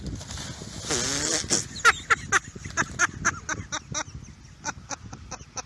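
A dog splashing as it bounds through shallow floodwater, a quick rhythmic run of splashes about four to five a second that fades toward the end. A short voice-like call comes about a second in.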